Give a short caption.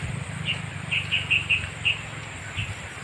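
Rural outdoor ambience.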